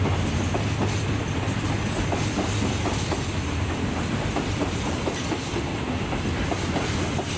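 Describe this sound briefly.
A freight train of empty flat wagons rolling past, its wheels clacking steadily over the rail joints.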